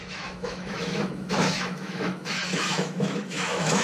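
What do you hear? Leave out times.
A few faint handling clicks.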